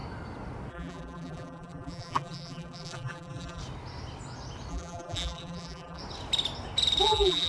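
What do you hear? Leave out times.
Small birds chirping and singing over and over in the background.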